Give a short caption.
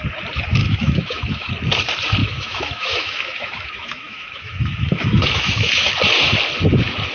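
Sea water splashing and slapping irregularly against the hull of a small wooden fishing boat on choppy water.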